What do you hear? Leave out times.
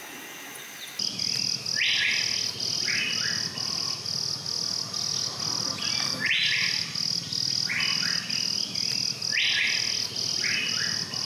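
Forest ambience.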